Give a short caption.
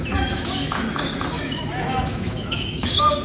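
Basketball being dribbled and bounced on a hardwood gym floor during play, with players' and spectators' voices carrying through the large gym.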